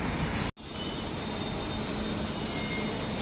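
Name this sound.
station ambience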